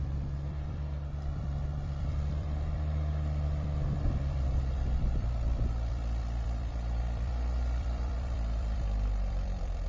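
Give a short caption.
Mahindra 575 DI tractor's four-cylinder diesel engine working under load as it hauls a fully loaded sand trolley, its pitch rising and falling with the throttle.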